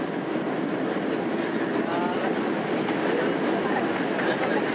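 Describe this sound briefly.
Inside the cabin of a Boeing 767-300 rolling out on the runway after landing: a steady rumble of the engines and the wheels on the runway.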